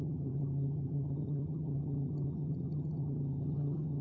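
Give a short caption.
Lion Air jet airliner's cabin noise in flight: a steady drone of the engines and rushing air, with a strong low hum.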